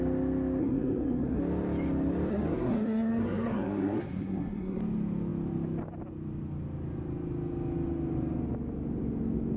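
Turbocharged 5.3-litre V8 in a 1968 Pontiac GTO, heard from inside the cabin while accelerating on a track. The engine note climbs for about four seconds, falls abruptly at a gear change, dips again about five and a half seconds in, then climbs slowly again.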